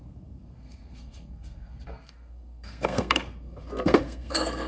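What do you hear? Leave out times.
Desk handling sounds: a cardboard Dentoform box and metal dental hand instruments being moved on a wooden desktop, with clinks, knocks and rustling.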